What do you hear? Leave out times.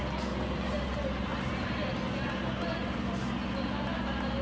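Steady low rumble of vehicle engines running, with people's voices over it.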